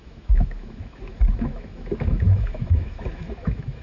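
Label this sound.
water lapping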